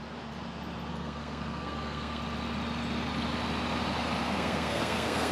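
Semi-trailer truck driving past: a steady diesel engine drone and tyre noise that grow louder as the truck approaches and are loudest near the end as it goes by.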